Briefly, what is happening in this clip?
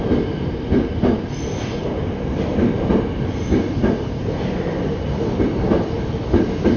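Eidan (Tokyo Metro) 02 series subway train pulling out of the station and running past.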